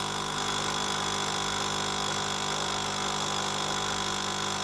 coffee machine at AEG, Muggenhof/Nuremberg
coffee machine at AEG